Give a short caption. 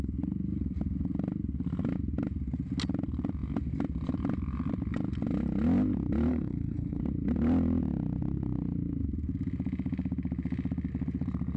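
Sport ATV engine running on and off the throttle, its pitch rising and falling, heard close from a mount on the machine. Rattling, knocking and scraping as the quad bounces over rough ground and pushes through tall grass and brush, with a few sharp clicks.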